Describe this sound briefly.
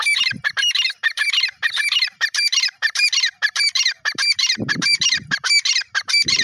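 Grey francolin calling: a few single shrill notes.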